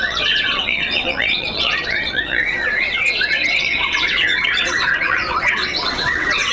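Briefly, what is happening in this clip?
White-rumped shamas singing loudly all at once: a dense, unbroken chorus of rapid overlapping chirps, whistles and trills that swoop up and down in pitch.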